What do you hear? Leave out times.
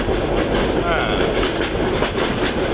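Passenger train running, heard from inside a carriage: a steady rumble with the clickety-clack of the wheels over the rail joints.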